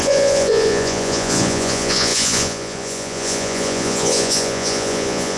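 R142a subway car's door-closing chime, two short falling tones, followed by the doors sliding shut and closing with a bang about two seconds in.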